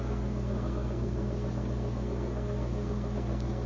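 Steady low hum of room noise, with a couple of faint ticks near the end.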